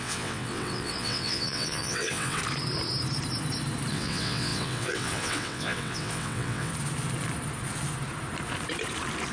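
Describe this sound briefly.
Insects chirping in a steady high-pitched drone.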